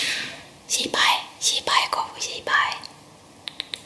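A woman whispering a few breathy, hushed words, followed by a few small sharp clicks near the end.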